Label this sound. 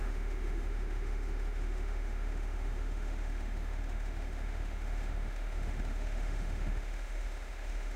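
truck engine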